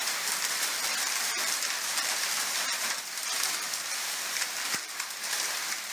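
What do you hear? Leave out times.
Heavy rain pouring steadily onto roofs and the ground, with scattered sharp ticks of drops striking hard surfaces.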